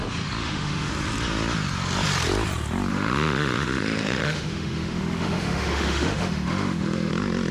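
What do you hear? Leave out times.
Off-road dirt bike engines revving up and down as bikes ride past one after another on a dirt trail.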